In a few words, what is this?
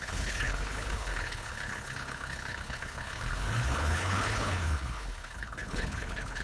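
diesel engine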